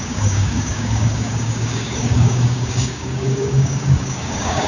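Street traffic: motor vehicles running on a road, a steady low engine rumble under a haze of road noise.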